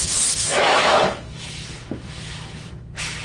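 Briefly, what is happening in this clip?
Hand scuff-sanding with 400-grit stearated sandpaper over a dried wood finish: hissing strokes of paper rubbing the surface under light hand pressure, smoothing the dried coat.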